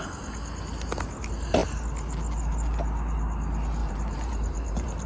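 Outdoor night ambience: crickets chirping in a steady, rapid high pulse over a low rumble. A few scattered clicks or steps stand out, the loudest a little under two seconds in.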